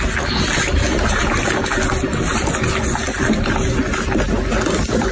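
Litter of young Goldendoodle puppies lapping and slurping soaked puppy mush from a shared dish: faint, wet smacking and licking with many small clicks.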